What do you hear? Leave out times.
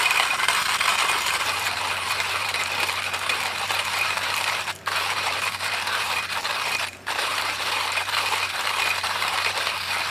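Coffee beans rattling as they go into a hand coffee grinder.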